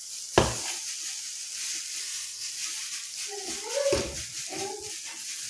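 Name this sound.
hum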